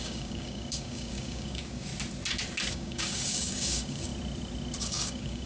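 Handling noise from pinning thin half-square-triangle paper onto fabric: rustling paper and a few light clicks as straight pins are pushed through, with a longer rustle a little past the middle.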